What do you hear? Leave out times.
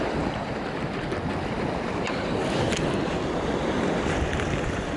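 Wind and choppy lake waves washing steadily, with wind buffeting the microphone.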